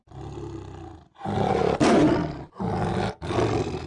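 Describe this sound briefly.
Big cats roaring.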